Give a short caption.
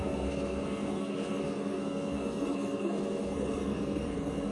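Espresso machine pump humming steadily while a shot extracts through a bottomless portafilter.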